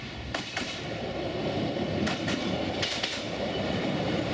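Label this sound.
train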